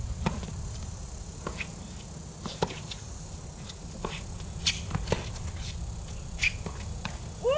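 Tennis rally on a hard court: sharp pops of the ball off the strings and its bounces, about one a second, over a low steady rumble. A short pitched cry comes near the end.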